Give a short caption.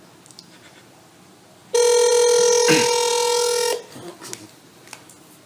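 Telephone ringback tone heard over the phone line as an outgoing call waits to be answered.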